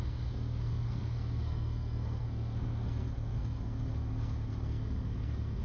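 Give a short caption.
1975 Mooney M20F's fuel-injected four-cylinder Lycoming IO-360 engine and propeller running with a steady deep drone, heard inside the cockpit while the plane rolls along the runway.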